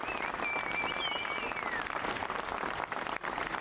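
Crowd applauding and clapping after a speech ends. A high, wavering whistle sounds over the clapping in the first two seconds.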